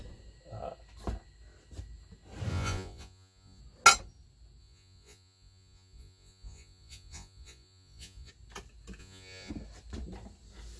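Metal covers and parts of a White 305 sewing machine being handled: a sharp click at the start, a short rustle, another sharp clack about four seconds in, then faint scattered ticks as the face plate on the machine's end is swung open.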